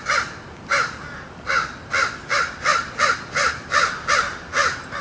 Montreal: Cimitiere de Notre-Dame-des-Neiges - Cimitiere de Notre-Dame-des-Neiges
equipment used: Nagra Ares MII
Crows in the cemetry
QC, Canada, 24 July 2008, 16:18